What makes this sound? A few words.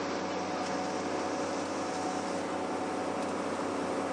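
boat engine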